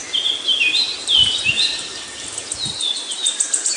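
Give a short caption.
Birds singing: a dense run of chirps, whistled sweeps and rapid trills, several songs overlapping.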